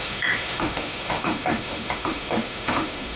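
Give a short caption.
Spatula scraping and knocking against a stainless steel kadhai as chopped onion and dried coconut are stirred and roasted in a little oil, over a faint steady sizzle.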